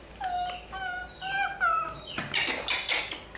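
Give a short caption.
Baby macaque crying.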